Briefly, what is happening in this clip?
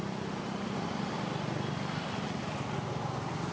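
Motor vehicles passing on a nearby road over a steady traffic background.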